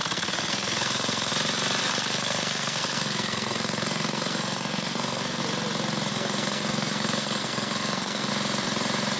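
The small air-cooled gasoline engine of a 1956 Doepke Super Yardbird ride-on train catching right after a pull-start, building up over about a second, then running steadily at idle.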